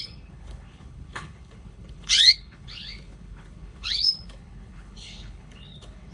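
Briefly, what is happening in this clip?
Female domestic canary calling.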